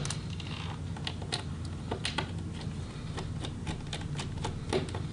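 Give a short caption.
Small Phillips screwdriver backing out the tiny bottom-case screws of a Samsung Chromebook laptop: irregular light clicks and ticks of the bit, screws and metal case, heard over a low steady hum.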